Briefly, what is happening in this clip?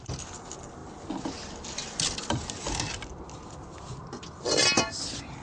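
Handling noise on a fishing boat: scattered knocks, clicks and rattles as a landed speckled trout is worked out of a landing net and held up, over a steady low background noise.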